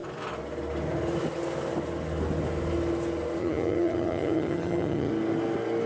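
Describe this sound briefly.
A motor vehicle's engine running and growing louder.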